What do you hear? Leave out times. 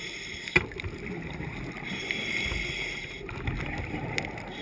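Underwater noise heard through an action camera's housing: a steady, muffled rush.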